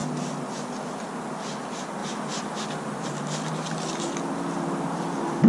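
Handheld spray bottle spritzing hunting clothes: a run of faint, short hisses. A loud thump near the end.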